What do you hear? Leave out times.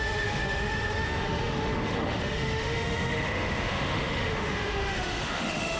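Go-kart's motor whining as it drives a lap, the pitch climbing as it gathers speed and dropping sharply several times.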